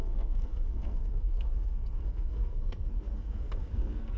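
Steady low rumble of a Toyota 4x4 motorhome driving on a rough rural road, heard from inside the cab, with a few light knocks and rattles.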